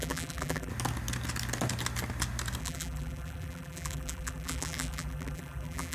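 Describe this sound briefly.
Typing on an Apple MacBook's laptop keyboard: irregular runs of light key clicks with short pauses between them, over a low steady hum.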